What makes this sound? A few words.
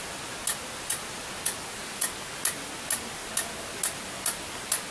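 ticking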